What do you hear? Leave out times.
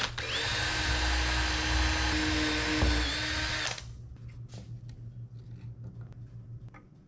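Wooden boards knocking and clattering as they are handled.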